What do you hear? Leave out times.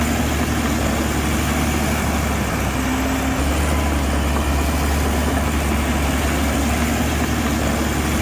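Heavy diesel engine of a bulldozer or dump truck running steadily, a constant low drone, with a few abrupt shifts in its low tone.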